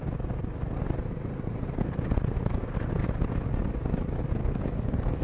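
Wind buffeting the microphone on a moving motorcycle, a loud, gusting rumble with the engine running beneath it.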